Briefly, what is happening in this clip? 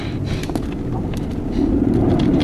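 Felt-tip marker scratching in short strokes on a whiteboard as figures are drawn, over a low rustling.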